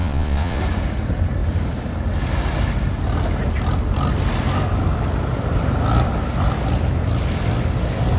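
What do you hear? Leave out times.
Speedboat outboard engines running with rushing water and wind noise.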